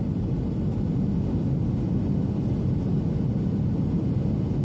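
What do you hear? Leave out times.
Steady cabin noise inside a Boeing 737-800 airliner in flight: a low, even rumble of airflow and its CFM56-7B turbofan engines, with a faint steady hum.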